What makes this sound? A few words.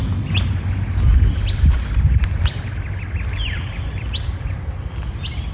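bird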